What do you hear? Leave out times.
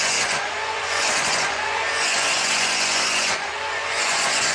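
Electric demolition hammer with a wide floor-scraper chisel chipping up old peel-and-stick floor tile.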